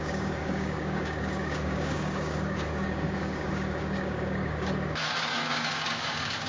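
Compact tractor's diesel engine running steadily with an even, pulsing hum. About five seconds in, the low drone cuts off abruptly and a brighter hiss takes over.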